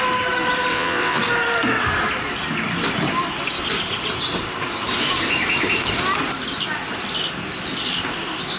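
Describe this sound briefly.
Tropical forest insects.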